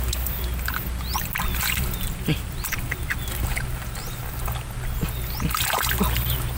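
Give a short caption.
Hands groping and sloshing through shallow muddy water, in a few short, irregular bursts of splashing.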